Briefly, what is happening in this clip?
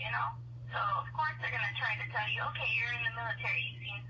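A person talking steadily over a telephone line, the voice thin and narrow-sounding, with a steady low hum underneath.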